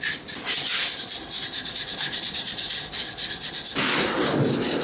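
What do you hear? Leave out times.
A toothbrush scrubbing the grimy metal housing of a small electric motor in quick back-and-forth strokes.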